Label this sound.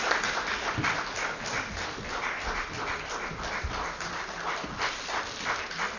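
applause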